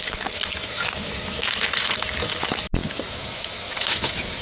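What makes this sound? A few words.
rustling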